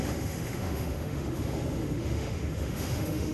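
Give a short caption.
Loaded pulp boxcars of a freight train rolling past close by: a steady heavy rumble of steel wheels on the rails, with a few faint clicks.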